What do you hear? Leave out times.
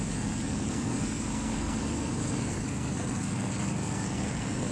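Class M2c diesel-electric locomotive's engine running steadily, heard from the cab doorway, over the noise of the moving train.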